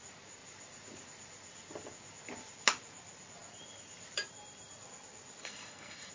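Metal spoon knocking against a saucepan as tea bags are pressed and lifted from the boiling tea: a few soft knocks, then two sharp clinks about a second and a half apart. A steady high, rapidly pulsing tone runs underneath.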